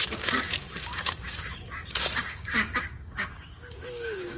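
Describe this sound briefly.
Aluminium foil and baking paper crinkling and rustling as they are pulled open and peeled back from a tandoor-baked salmon.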